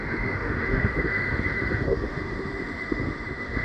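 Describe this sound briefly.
Jet engines of an easyJet Airbus airliner running on the ground.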